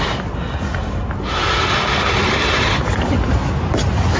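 Nylon sleeping bag and its stuff sack rustling as they are handled and the bag is pulled out, with one sharp click near the end.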